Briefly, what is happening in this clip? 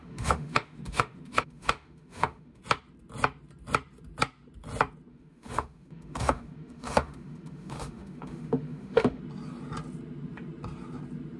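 Kitchen knife shredding a head of cabbage on a wooden cutting board. Softer slicing strokes come first.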